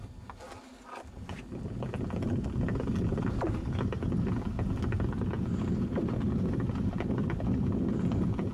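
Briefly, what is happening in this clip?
Ice skates running over frozen lake ice.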